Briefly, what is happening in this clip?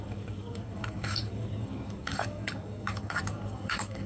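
Metal fork stirring runny slime mixture in a glass baking dish, clinking and scraping against the glass in irregular sharp ticks, with wet stirring sounds, as the mixture thickens into slime. A low steady hum runs underneath.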